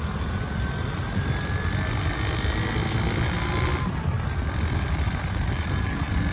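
Motor vehicle on the move: a steady low engine drone with rushing road and wind noise, and a faint whine rising slowly in pitch over the first few seconds.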